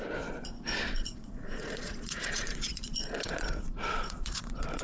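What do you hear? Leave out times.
A rock climber breathing hard from exertion on a finger crack, with short, sharp exhales again and again close to the microphone.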